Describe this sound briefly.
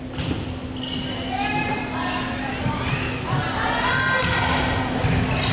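Volleyball rally in an echoing school gym: the ball thumps several times as it is hit.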